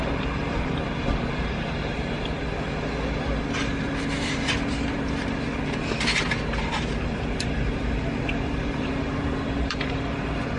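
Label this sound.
engine hum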